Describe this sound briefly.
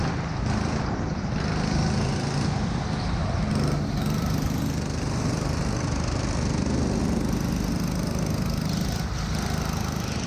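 Onboard sound of a rental go-kart's small petrol engine running hard around a track, its note rising and falling with the throttle through the corners.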